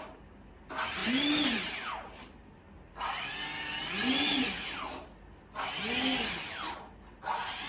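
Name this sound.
electric motor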